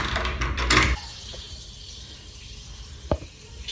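Water running in a public toilet for about the first second, with a click from the cubicle door latch as it is unlocked. The sound then drops to quiet room tone, with a single short knock about three seconds in.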